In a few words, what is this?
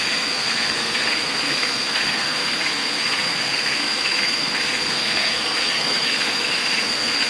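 insects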